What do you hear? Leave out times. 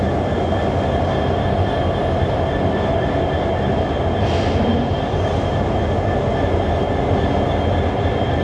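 Express passenger train coach running on the track as it leaves a station: a loud, steady noise of wheels on rails, with a steady high whine above it and three sharp clacks spread through.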